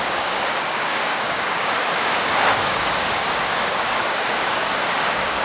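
Steady rush of ocean surf breaking and washing around sea rocks.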